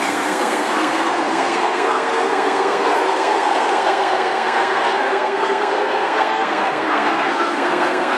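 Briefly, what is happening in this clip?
A pack of late model stock cars racing, their V8 engines held at high revs, the pitch sweeping down as the cars go past.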